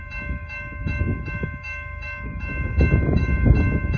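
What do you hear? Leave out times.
BNSF doublestack intermodal freight train approaching in the distance.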